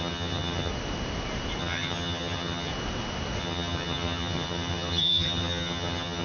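Referee's whistle, one short blast about five seconds in, signalling the penalty kick to be taken, followed by a low thump just after it.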